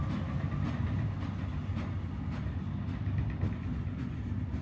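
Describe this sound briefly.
Freight train wagons rolling past, a steady low rumble of wheels on rail with repeated clickety-clack as the wheels cross rail joints.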